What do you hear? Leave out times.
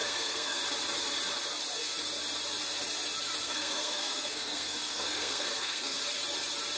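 Large vertical band saw running steadily, its blade cutting lengthwise through wooden boards fed across its table. An even, unbroken noise with a high hiss over a steady hum.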